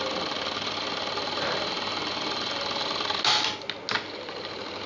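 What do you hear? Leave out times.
Mechanical piano-key buttons of a Sony WM-4 Walkman cassette player being pressed.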